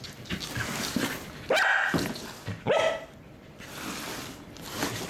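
Pembroke Welsh Corgi giving two sharp barks about a second apart, a little past the middle. These are wary barks at a cardboard box that frightens it.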